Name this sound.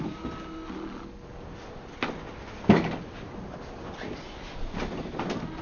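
cordless drill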